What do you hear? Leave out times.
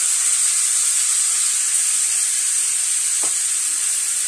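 Spiced rui fish pieces, potato and brinjal sizzling steadily in hot oil in a pan, with a few faint clicks. They are being braised in spices (kosha) with a little water just added.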